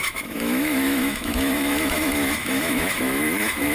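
Dirt bike engine under way on a trail, heard from on the bike. The revs drop off briefly at the start, then pick up and hold steady, easing off and coming back on a couple of times.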